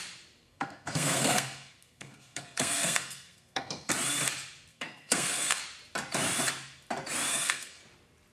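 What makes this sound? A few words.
cordless drill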